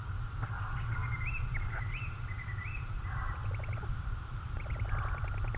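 A songbird singing: a few short sliding whistled notes, then two quick rattling trills, over a steady low hum.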